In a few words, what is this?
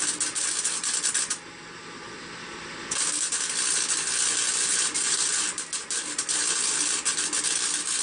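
welder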